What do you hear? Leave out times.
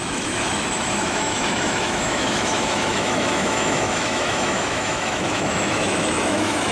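Morbark HT1684 Predator tracked slow-speed shredder running and shredding waste wood as an excavator feeds it: a loud, steady mass of diesel machinery noise with a thin high whine that wavers and comes and goes.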